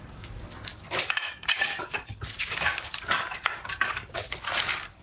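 Crisp crinkling and light clicks of a dry nori seaweed sheet and a plastic sushi mold being handled, starting about half a second in.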